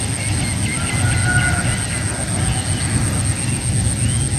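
Open-air ambience: an uneven low rumble of wind on the microphone, a steady high-pitched whine, and a few faint chirps.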